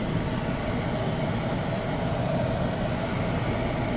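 Steady city traffic noise, vehicle engines running, heard from inside a moving car through its closed windows.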